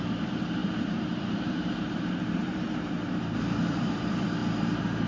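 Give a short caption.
JCB 3DX backhoe loader's diesel engine running steadily while the backhoe arm digs soil.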